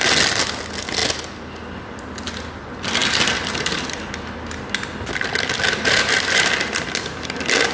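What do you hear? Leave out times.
Plastic snack packets crinkling and crackling as they are handled and emptied, with crunchy fried snack sticks falling onto a steel plate. The crackling comes in long stretches, broken by a few quieter pauses.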